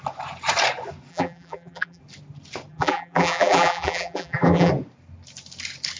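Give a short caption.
A cardboard hockey-card blaster box and its card packs being torn open by hand: several bursts of tearing and crinkling wrapper, with light clicks of cards being handled between them.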